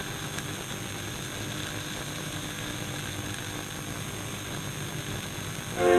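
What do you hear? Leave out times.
Steady hiss with a few faint clicks, the surface noise of a vinyl record in the silent gap between two pieces.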